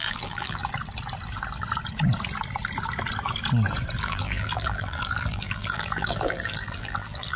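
Water dripping and trickling in a woven bamboo basket as hands sort through wet weeds and mud, with a steady crackle of small ticks and three short, low plops.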